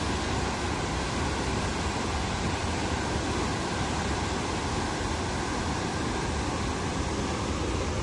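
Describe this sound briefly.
Water pouring through the open sluice gates of a concrete dam and churning into whitewater below: a steady, unbroken rush.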